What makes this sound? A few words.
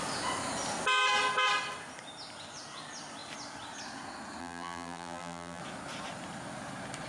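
car horn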